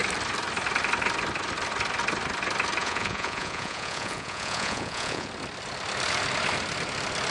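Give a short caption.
Vintage tractor engine running steadily while pulling a mounted plough through stubble.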